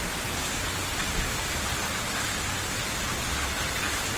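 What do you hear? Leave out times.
Steady rain falling on a wet terrace and the awning overhead, with scattered drops clicking on nearby surfaces.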